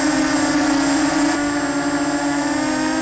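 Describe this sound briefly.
An FPV quadcopter's electric motors and propellers, a loud steady buzz heard from the camera on the craft, its pitch wavering slightly as the throttle changes.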